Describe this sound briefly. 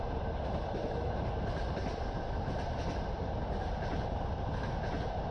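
Passenger coach wheels clacking over the rail joints of jointed track at speed: a repeating clickety-clack over a loud, steady rumble and rush of air, heard at an open coach window.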